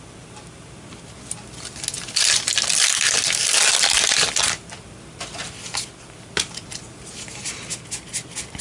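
Foil booster pack wrapper crinkling and tearing open for about two seconds, a couple of seconds in. Then a string of light card flicks, about two a second, as the Pokémon cards are slid one by one.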